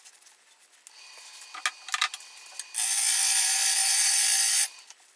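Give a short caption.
Turning gouge cutting the outside of a spinning green spalted sugar maple bowl blank on a lathe, a dry scraping hiss.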